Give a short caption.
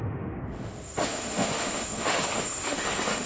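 Dry leaf litter crunching and rustling in an irregular, step-like rhythm as a car tyre is rolled and people walk over the forest floor, under a steady high-pitched insect drone.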